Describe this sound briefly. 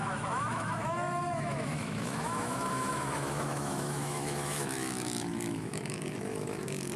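Motocross dirt bike engines racing around a dirt track, their pitch rising and falling as the riders work the throttle through the corners and jumps.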